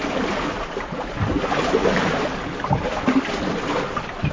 Waves hitting the breakwater and going through a hole under the rocks at Nallikari beach. Recorded with Zoom H5 with default X/Y capsule. Wind rumble removed in post.